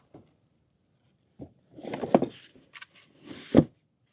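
Homemade cardboard box battery cover, stiffened with wood, scraping and knocking as it is pushed into place in a car's footwell: a rustling scrape about one and a half seconds in, then another scrape ending in a sharp knock near the end.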